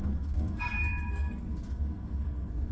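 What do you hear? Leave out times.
Amsterdam tram running along its tracks, a steady low rumble of wheels and motors.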